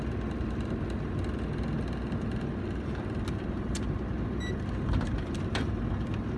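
HVAC unit running steadily with a low mechanical hum. A few sharp plastic clicks and knocks come from about halfway through as clamp meters are handled and clamped around a wire.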